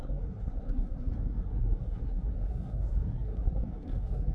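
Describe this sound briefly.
Jeep driving along a back road: steady low engine and road rumble.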